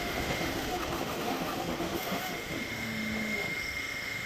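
Creality Ender-3 V3 Plus 3D printer running a fast print. Its motors make steady whining tones that jump to new pitches every second or so as the moves change, and a high whine rises and falls once near the end.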